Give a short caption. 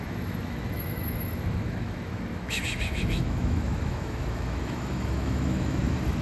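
A cat stranded on a high ledge and unable to climb down, meowing.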